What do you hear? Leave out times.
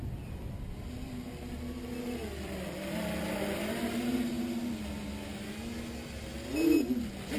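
Armattan 355 tricopter's three 2600kv brushless motors and propellers whining in flight, the pitch wandering with the throttle.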